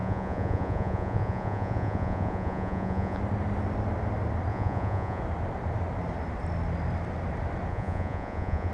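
Steady low rumble of distant road traffic, with faint short high-pitched chirps now and then.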